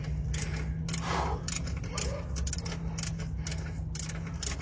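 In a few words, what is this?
hand tools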